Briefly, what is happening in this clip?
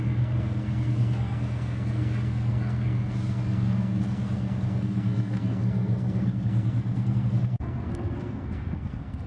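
An engine running steadily at one constant pitch, with a deep, even hum.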